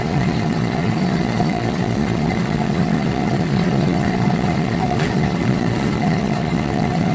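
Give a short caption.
Steady hum of an aquarium pump, with several fixed low tones and a faint watery hiss.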